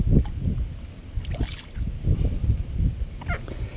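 Water sloshing and swirling against a boat hull as a landing net is worked through matted grass to scoop up a largemouth bass, with uneven low rumbling that eases after the first moment.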